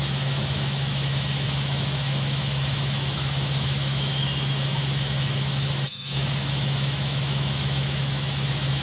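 Steady low mechanical hum throughout. About five and a half seconds in, one short, loud, high-pitched squawk from an Alexandrine parakeet.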